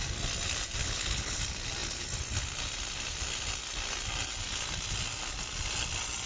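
Stick (electrode) arc welding along a steel keel shoe: the arc gives a steady, even sizzling hiss as the weld runs.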